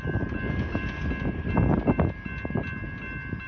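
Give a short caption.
Freight train of autorack cars rolling by, its wheels and cars giving a heavy rumble with occasional sharp clicks. A steady high-pitched ringing tone sits over the rumble. The sound eases slightly as the train draws away.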